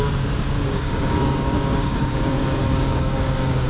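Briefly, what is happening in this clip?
Yamaha PW50 mini dirt bike's small two-stroke single-cylinder engine heard up close from on the bike.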